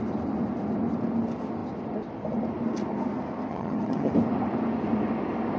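Steady road and engine noise heard inside a car's cabin as it drives on the freeway, with a constant low hum under the tyre rush. A few faint ticks come from inside the car.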